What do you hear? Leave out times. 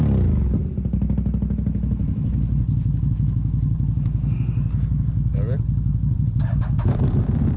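CFMoto ATV's V-twin engine idling steadily close to the microphone.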